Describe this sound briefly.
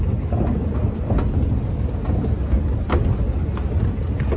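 Busy railway station concourse ambience: a steady low rumble with many scattered faint clicks.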